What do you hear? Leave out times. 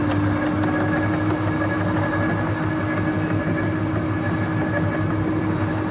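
Garden shredder running steadily with a held hum.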